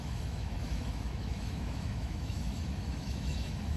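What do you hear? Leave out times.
Cars of a Union Pacific manifest freight train rolling past in a steady, continuous rumble of steel wheels on rail, with faint high wheel squeal now and then.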